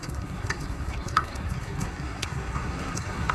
tropfender wasserhahn eines beckens zur befüllung von gießkannen
dropping tap of a small basin to fill watering cans
the city, the country & me: april 19, 2009
Germany, 24 April 2009, ~15:00